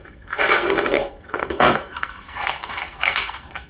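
Small plastic rotary-tool accessories and their packaging being handled: bursts of rustling and clicking, with one sharp click just under two seconds in.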